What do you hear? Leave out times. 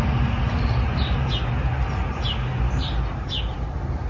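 Small birds chirping outdoors.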